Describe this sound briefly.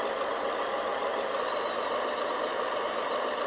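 Remote-control dump truck driving over a dirt track, making a steady mechanical drone.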